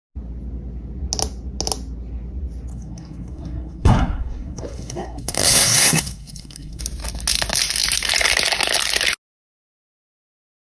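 Crinkly plastic wrapping of an L.O.L. Surprise ball being handled and torn open, a dense crackle for about four seconds that cuts off suddenly. Before it come two light clicks and a sharper knock, from the ball being handled.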